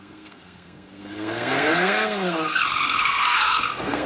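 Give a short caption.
Infiniti G37's V6 engine revving up and down over and over as the car drifts in circles, its tires squealing in long stretches, with two brief lulls.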